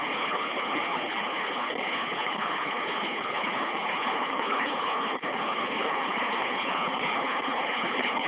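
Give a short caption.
A steady rushing noise with no clear pitch or rhythm.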